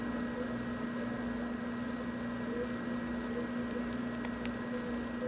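Cricket chirping in an unbroken run of short trills, over a low steady hum.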